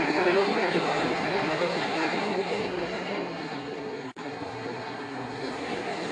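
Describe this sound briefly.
A pack of short-track race trucks running hard around an oval, their engine pitch rising and falling through the laps.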